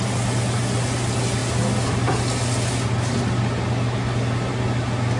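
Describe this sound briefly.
Covered stainless-steel pan of vegetables simmering on the stove, an even hiss from under the lid over a steady low hum.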